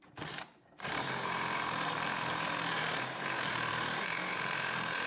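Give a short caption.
Cordless drill driving a tapered reamer into the bung hole of an oak barrel head, the reamer cutting the wood loudly.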